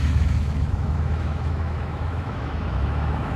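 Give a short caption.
Road traffic on a slushy street: a vehicle engine runs with a steady low hum.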